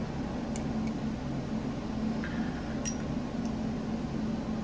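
Small metallic clicks from a bit screwdriver and tiny screws as the pocket clip is unscrewed from a folding knife's handle, with one sharp click about three seconds in and another at the end. A steady low hum runs underneath.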